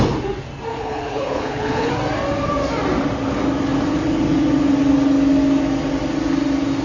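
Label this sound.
electric train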